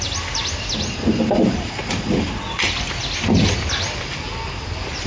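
Two short animal calls, one about one and a half seconds in and one near the middle, with quick high bird chirps and a single sharp click between them.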